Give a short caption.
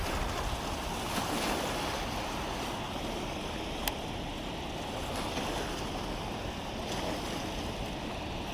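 Steady rush of white water pouring out through a dam spillway, with wind buffeting the microphone.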